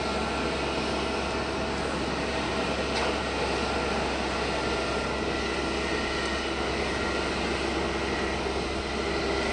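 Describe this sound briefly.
Boeing 777-200 airliner's jet engine noise during pushback.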